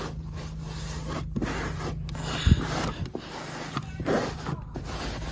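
Microfiber cloth rubbing and scuffing along a minivan's plastic seat track, over a steady low hum, with a single sharp knock about two and a half seconds in.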